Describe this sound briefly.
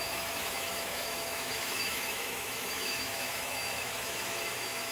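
Hoover React Powered Reach upright vacuum running steadily over a tile hard floor: an even rush of suction with fixed high tones over a low hum.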